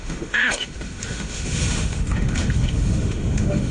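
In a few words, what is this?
wind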